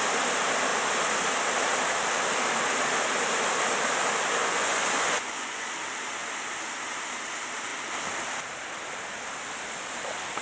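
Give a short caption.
Waterfall on a mountain stream rushing steadily, falling water with no other sound.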